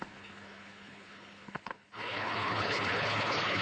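A few faint clicks, then about halfway through a steady blowing noise with a low hum starts: an electric fan heater running.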